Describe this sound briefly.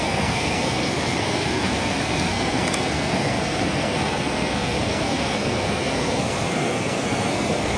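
Fast river rapids rushing steadily, a constant even wash of whitewater noise.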